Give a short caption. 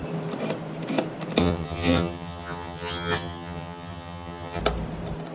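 Small screws being driven into a terminal block.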